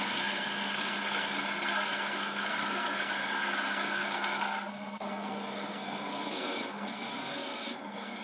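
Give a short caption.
Wood lathe running with a steady hum while a turning gouge cuts the spinning wooden blank, a continuous scraping, shaving hiss.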